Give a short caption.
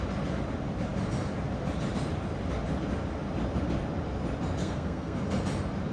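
MBTA Blue Line subway car running through a tunnel, heard from inside the car: a steady, loud rumble of steel wheels on the rails with scattered clicks from the track.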